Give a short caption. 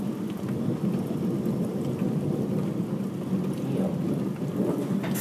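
Thunderstorm: steady rain with low, continuous rumbling thunder.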